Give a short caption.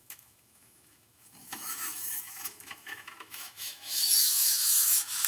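Bronze bore brush on a cleaning rod scrubbing through an AR-15 barrel.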